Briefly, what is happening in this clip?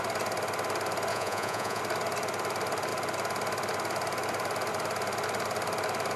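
Cine film projector running, a steady, even mechanical clatter that does not change.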